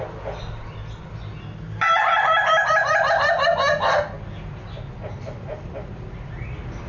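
An ayam ketawa (Indonesian laughing chicken) rooster giving its laughing crow: a loud run of rapid staccato notes, about seven a second, lasting about two seconds and starting about two seconds in.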